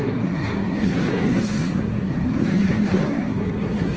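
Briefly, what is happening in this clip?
Container flat wagons of a long freight train rolling past close by: a steady, loud rumble of steel wheels on the rails, with repeated clatter as the wheelsets cross the rail joints.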